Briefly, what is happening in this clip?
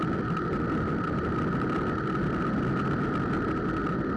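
Bicycle disc brake squealing under light braking.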